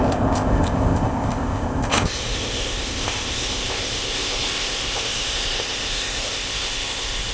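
Outdoor parking-lot ambience with a steady low hum, which cuts abruptly about two seconds in to the steady, even hiss of a laundromat's room tone.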